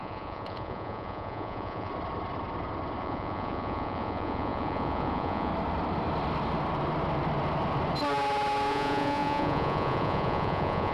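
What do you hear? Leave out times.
CC 206 diesel-electric locomotive hauling empty container flatcars passes close by.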